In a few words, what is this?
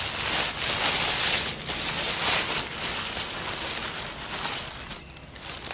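rustling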